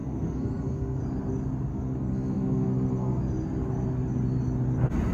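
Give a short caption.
Woodland ambience: a steady low hum with faint, regularly repeating insect chirps.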